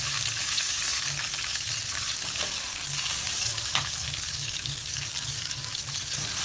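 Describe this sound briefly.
Stir-fry sizzling in a metal wok: garlic frying in oil.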